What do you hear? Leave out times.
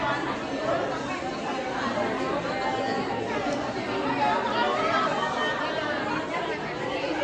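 Crowd chatter: many women's voices talking over one another at once, with no single voice standing out.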